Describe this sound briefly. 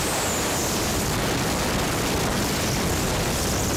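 Loud, steady rush of wind buffeting the microphone.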